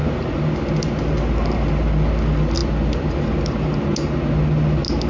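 A few faint, scattered clicks and plastic handling noise as a small pick is worked into a speed-sensor wiring plug to release its terminal pins, over a steady low hum.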